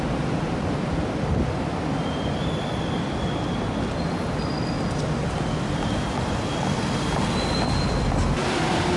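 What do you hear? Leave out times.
Road traffic on a city street: a steady rush and hum of passing cars.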